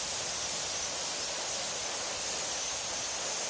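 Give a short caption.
Pressurized nitrogen jetting from a blow nozzle to blow out a matted coil.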